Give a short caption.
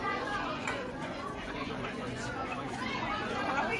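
Background chatter of several voices talking at once, no words clear.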